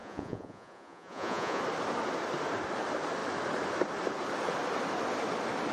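Mountain creek rushing over rapids: a steady rush of white water that cuts in abruptly about a second in. Before it comes a short stretch of wind noise and rattling on the microphone.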